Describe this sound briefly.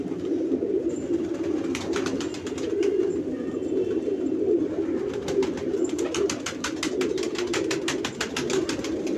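A flock of Banarasi domestic pigeons cooing, many birds overlapping in a continuous low, throaty drone.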